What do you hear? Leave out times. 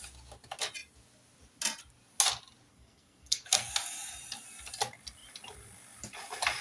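Scattered light clicks and knocks of plastic parts on an opened Denon CD changer mechanism being handled by hand, some with a brief ring, at uneven intervals.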